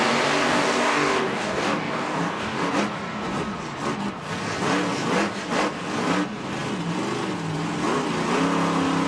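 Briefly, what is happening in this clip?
Maximum Destruction monster truck's supercharged V8 engine revving hard, its pitch sweeping up and down again and again through a freestyle run.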